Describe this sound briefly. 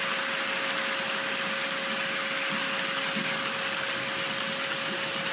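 Model freight train running along the layout track: a steady whirring rattle of wheels on rail and motor, with a constant high hum underneath.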